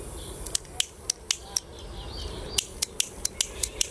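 A series of sharp, irregular clicks over a low steady rumble, coming in a quick run about three seconds in.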